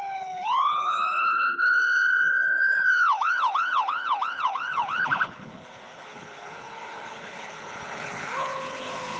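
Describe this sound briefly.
Emergency-vehicle sirens from an ambulance and a Pierce fire engine passing on a call. One siren rises into a wail.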